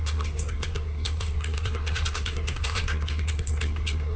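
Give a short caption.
Fast, continuous typing on a Magic-Refiner mechanical keyboard with clicky blue switches: a dense, unbroken stream of key clicks over a steady low hum.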